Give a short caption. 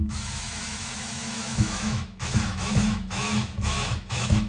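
Black+Decker cordless electric screwdriver driving screws into a computer case.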